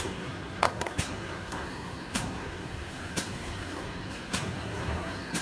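BOPP cellophane overwrapping machine running steadily, with sharp clicks about once a second as it cycles through its wrapping strokes.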